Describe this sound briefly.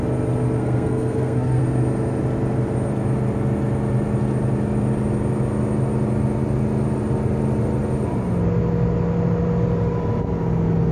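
Ford F-350's engine cooling fan running loud while driving, a steady whir heard inside the cab over the engine and road noise.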